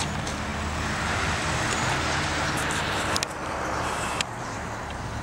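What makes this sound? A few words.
traffic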